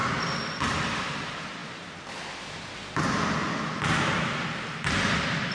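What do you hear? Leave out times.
Basketball dribbled on a hardwood gym floor.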